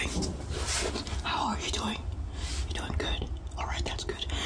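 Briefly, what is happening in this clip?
A person whispering in short phrases, with scattered small clicks between them, over a low steady hum.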